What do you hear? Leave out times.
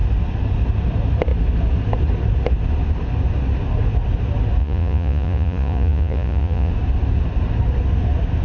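Cabin noise of an MD-82 airliner taxiing: a steady low rumble from its rear-mounted Pratt & Whitney JT8D turbofans at low power, with a few faint clicks.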